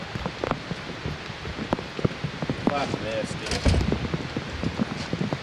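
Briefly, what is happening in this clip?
Rain falling steadily, a constant hiss with many small drop ticks on hard surfaces.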